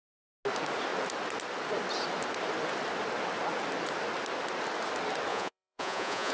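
Small wood fire crackling in a portable steel fire-pit grill: a steady hiss with scattered sharp pops, several close together about one and a half seconds in. It starts suddenly about half a second in and cuts out briefly near the end.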